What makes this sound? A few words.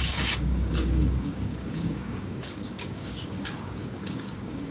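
dove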